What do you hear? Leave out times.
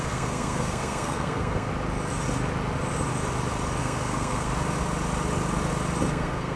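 Road-works machinery: an engine running steadily, with a high whine that drops out and returns several times.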